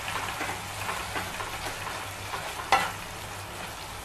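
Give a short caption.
Tomato sabzi sizzling gently in a non-stick pan as crushed peanuts are stirred in with a wooden spatula.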